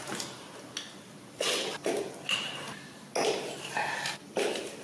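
Metal hand tools and parts clinking and knocking against each other, about six sharp clinks with a short ring, starting about one and a half seconds in. This is the work of pulling the spark plugs from an Audi 1.8 TFSI engine for a compression test.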